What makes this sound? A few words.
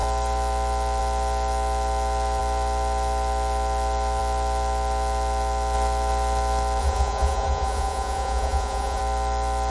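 mains hum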